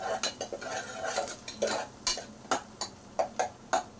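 A metal spoon stirring and scraping softened chopped onions frying in oil in a stainless steel pressure cooker, with the onions sizzling. The spoon clinks sharply against the pot several times; the loudest clink comes about halfway through, and a quick cluster follows near the end.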